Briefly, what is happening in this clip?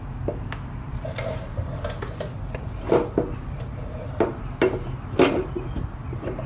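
Steel rear axle being slid by hand through the swingarm, rear wheel hub and spacers of a Harley-Davidson Road King, clinking and knocking metal on metal. There are several irregular sharp knocks.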